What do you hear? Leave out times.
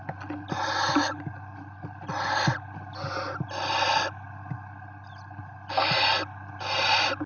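Barn owl chicks hissing, the snore-like begging call of nestlings.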